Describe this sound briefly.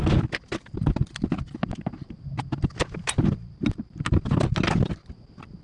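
Hands working on a plastic ammo-can-style box on a workbench: a string of knocks, clicks and scrapes against the plastic.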